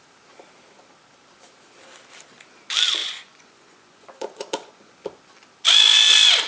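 Small cordless drill-driver driving a screw through a felt furniture pad into the wooden box: a short burst of the motor about two and a half seconds in, a few light clicks, then three longer runs of the motor, one after another, near the end.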